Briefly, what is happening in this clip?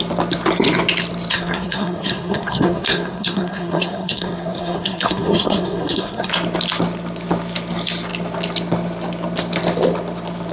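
Close-up mouth sounds of two people chewing soft sauced pasta: wet smacks and clicks at an uneven pace.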